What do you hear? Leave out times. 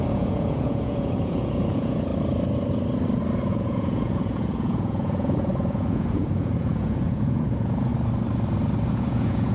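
Motorcycle engines heard from the rider's seat, mixed with wind noise on a helmet camera.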